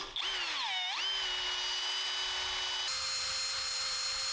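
Drill spinning a ball hone in the cylinder bore of a Predator 212cc Hemi engine block: the motor whine sags as the hone bites into the bore, steadies, then steps up to a higher pitch about three seconds in. Under it runs the scrubbing hiss of the abrasive balls on the cylinder wall, honing off rust and laying down a crosshatch.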